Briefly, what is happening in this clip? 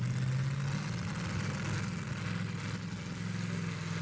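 Supercharged engine of a 2WD pulling truck with a Dodge Dakota body, running steadily while hooked to the sled.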